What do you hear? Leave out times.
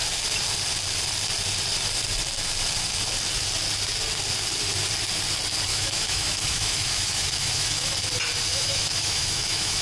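Shredded cabbage and green capsicum sizzling steadily in a nonstick kadai.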